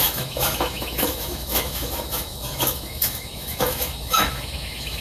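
Scattered light clicks and knocks from handling a charcoal grill, a few sharper ones late on, over faint insect chirring.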